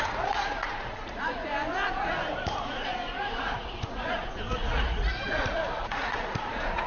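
Badminton rally: a few sharp hits of racket on shuttlecock, spaced out over the rally, amid squeaking court shoes and arena voices.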